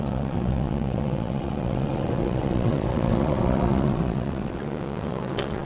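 Wind buffeting the microphone as a steady low rumble, over the wash of surf on a rocky shore. A few light clicks near the end.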